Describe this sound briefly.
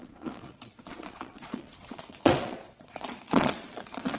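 A Coach signature canvas satchel being handled: rustling of the canvas and leather with scattered clicks and knocks of its metal clips and hardware as a small case charm is clipped onto the strap.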